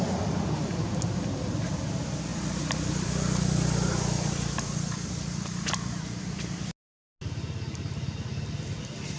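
A steady low motor-like hum with a noisy outdoor haze over it and a few sharp clicks; the sound cuts out completely for about half a second a little past the middle.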